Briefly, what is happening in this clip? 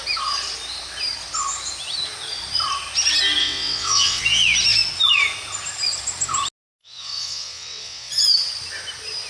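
Forest birdsong: several birds chirping, with one bird repeating a short single note at an even pace.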